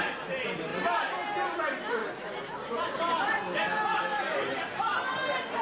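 Many people talking over one another: a steady crowd chatter of several voices with no single speaker standing out.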